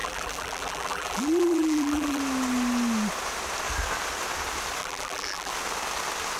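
Steady rain falling. About a second in, one long hum-like voice rises briefly, then slides slowly down in pitch over about two seconds.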